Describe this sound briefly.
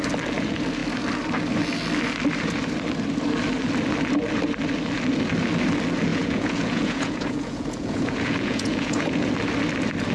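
Canyon Lux Trail cross-country mountain bike ridden along a forest singletrack: steady rushing noise of tyres on the dirt and wind on the onboard microphone, with scattered small knocks and rattles from the bike.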